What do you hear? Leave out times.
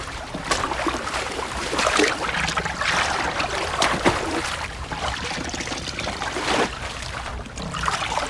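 Sea water splashing and sloshing at the side of a small boat, in uneven surges, as hands reach into the water to grab a body floating alongside.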